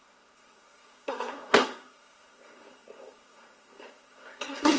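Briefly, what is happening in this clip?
A few short rustling and knocking noises close to the microphone.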